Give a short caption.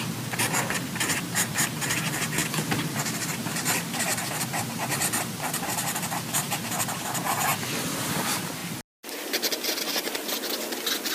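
Pen writing on paper.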